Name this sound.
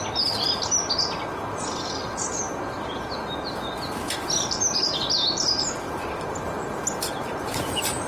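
songbird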